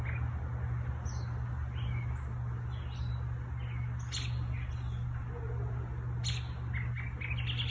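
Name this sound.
songbird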